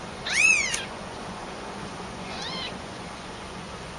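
Very young Persian kitten mewing twice: a loud, high-pitched mew that rises and falls about half a second in, then a fainter, falling mew about two and a half seconds in.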